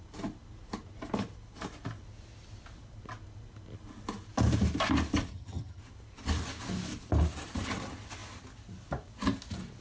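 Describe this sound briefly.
A kitten's claws scratching and scrabbling at a cardboard box, with paws knocking against the cardboard. Light scattered scratches come first.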